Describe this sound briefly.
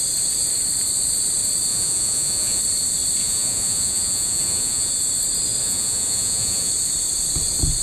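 A dense, steady, high-pitched chorus of insects singing on a summer night, unbroken throughout.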